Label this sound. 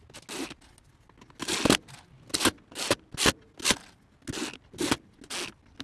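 scraping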